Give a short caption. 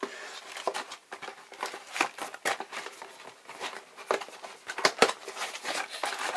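Cardboard model-kit box and printed paper being handled: a run of taps, scrapes and rustles as they are turned over.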